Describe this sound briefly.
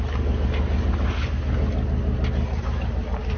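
A fishing boat's engine running steadily, a constant low hum, with scattered light clicks and knocks on top.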